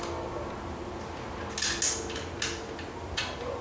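Sharp handling clicks as a battery box is fitted by hand onto the rail of an airsoft M4's metal RIS handguard: a cluster of clicks a little under two seconds in, the loudest just after, and a couple more farther apart near the end.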